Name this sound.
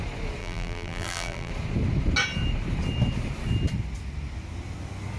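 truck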